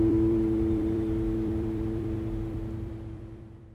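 An acoustic guitar's final strummed chord ringing out, its notes slowly dying away until they fade to silence right at the end.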